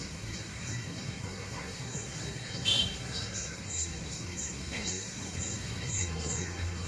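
A caged songbird gives short, high, falling chirps, about two a second, starting about a second in, with one louder call in the middle. A steady low rumble of street traffic runs underneath.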